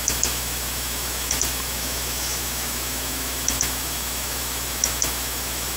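Computer mouse button clicking faintly: four pairs of quick clicks, spaced about a second or more apart, over near silence.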